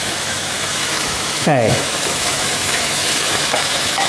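Bacon sizzling in a hot frying pan: a steady hiss, with sharp pops of spitting fat in the second half.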